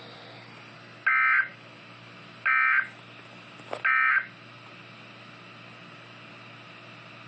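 Three short bursts of Emergency Alert System (SAME) end-of-message data tones from NOAA Weather Radio, played through a Midland weather radio's speaker and spaced about a second and a half apart. They mark the end of the broadcast Special Marine Warning. A steady low hum runs underneath, with a faint click just before the third burst.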